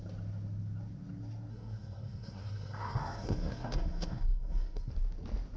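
A low steady hum for about the first half, then a short rustle and a run of quick knocks and thumps: a kitten's paws scampering across a hardwood floor.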